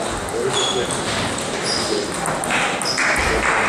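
Table tennis balls clicking off tables and bats across a busy sports hall: a few scattered high pings, over a background of voices. Near the end come a few short, louder rushing noises.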